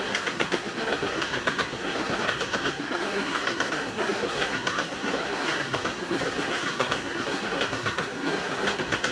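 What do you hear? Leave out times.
Loaded coal cars of a long freight train rolling past at speed: a steady rumble of wheels on rail with a rapid clickety-clack of wheels passing over the track.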